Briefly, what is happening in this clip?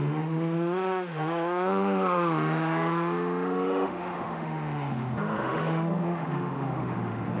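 Formula Ford single-seater's engine at full throttle, revs climbing and dropping again and again as the car is flung through tight slalom turns, with tyre squeal.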